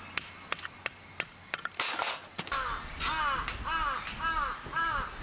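A crow cawing about five times in quick succession, starting about halfway in. Before the calls comes a regular series of light knocks, two to three a second.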